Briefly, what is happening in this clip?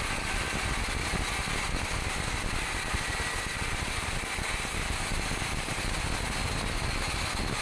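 Band sawmill blade running through a teak log, a steady high sawing hiss.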